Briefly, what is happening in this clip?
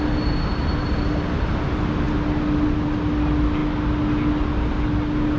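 Steady mechanical rumble and hiss with a constant low hum, typical of a large airport building's machinery and crowd-free hall ambience.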